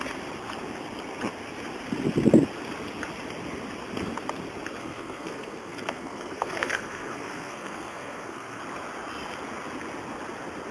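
Steady rushing noise of wind on the microphone while moving along an open path, with a few brief bumps, the loudest about two and a half seconds in and another near seven seconds.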